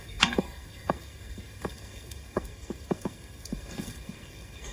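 A wooden spoon stirs a thick tomato and onion mixture sautéing in the stainless steel inner pot of an Instant Pot. It makes irregular sharp clicks, about two a second, as it knocks and scrapes against the pot, over a soft sizzle.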